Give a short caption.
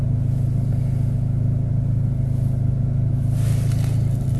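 Car engine idling, heard as a steady low drone from inside the cabin.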